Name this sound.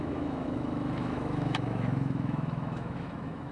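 vehicle engine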